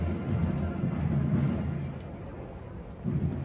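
Wind buffeting a phone microphone: a heavy low rumble in two gusts, the first easing off about halfway through and the second building again near the end.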